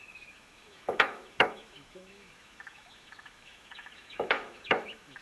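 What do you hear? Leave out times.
Male musk duck's display.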